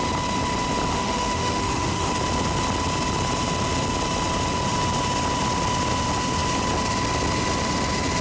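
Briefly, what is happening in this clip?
UH-60 Black Hawk helicopter in level flight, heard from inside the cabin: the steady rush of its twin turboshaft engines and rotor, with a constant high whine over it.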